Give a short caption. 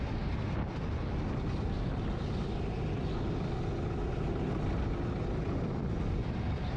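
Gasoline go-kart engine running at speed on the track, its pitch rising and falling a little with throttle through the corners, under a steady loud rush of noise.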